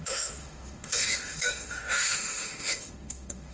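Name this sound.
spoon and bowl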